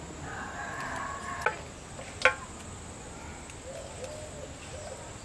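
Insects trilling steadily in a high, even band, with two sharp clicks about one and a half and two and a half seconds in, the second the loudest.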